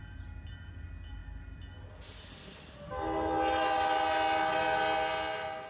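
Railroad crossing signal bell ringing about twice a second, then a diesel locomotive's air horn sounding one long blast, a chord of several steady tones lasting about three seconds, the loudest sound here, fading out near the end.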